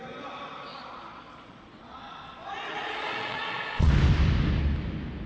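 A loaded competition barbell with bumper plates dropped onto the lifting platform: one heavy crash about three and a half seconds in, the loudest sound, dying away over about a second. Shouting voices rise just before it.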